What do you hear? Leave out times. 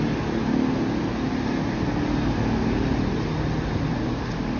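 Steady city road traffic noise, a continuous hum of passing vehicles.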